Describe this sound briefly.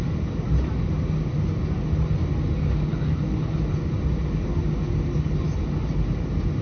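Airbus A320 taxiing, heard inside the passenger cabin: a steady low engine rumble with a constant hum.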